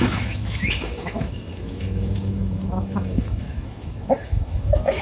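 Hens clucking, with a drawn-out call in the middle and a few short clucks near the end, over footsteps on the dirt of the pen.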